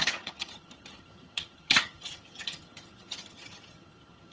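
Crinkling and tearing of the plastic wrapping being peeled off an LOL Surprise doll ball: a run of crackles at the start, a single sharp snap about two seconds in, and a few lighter clicks after.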